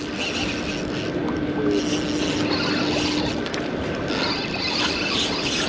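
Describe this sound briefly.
Lake water sloshing against a concrete pier wall, with wind noise on the microphone, as a steady wash.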